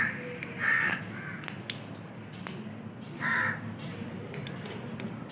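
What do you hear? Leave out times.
Crows cawing again and again in the background.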